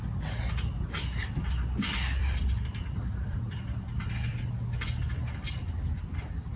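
Trampoline springs and mat creaking and clicking irregularly under a person's steps and light bounces, with one louder knock about one and a half seconds in.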